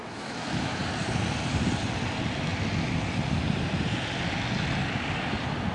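Steady rushing noise of vehicle traffic, with tyre hiss from the wet road, starting about half a second in and easing slightly near the end.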